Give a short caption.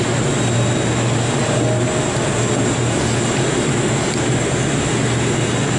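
Steady low hum with a thin, faint high-pitched whine above it: the background hum of a quiet room, with a few faint short knocks now and then.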